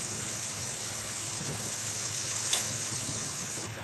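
Yogurt-marinated chicken sizzling in a steel pot on residual heat after the flame is turned off, its marinade liquid cooked dry. There is one short tap about two and a half seconds in, and the hiss cuts off suddenly near the end.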